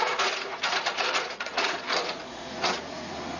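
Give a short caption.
Kubota KX71-3 mini excavator's diesel engine running steadily under digging load, with repeated scrapes and knocks as the bucket digs into soil and stones in the trench.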